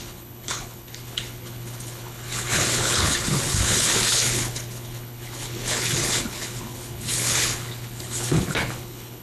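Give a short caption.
A dog mouthing and chewing torn brown wrapping paper.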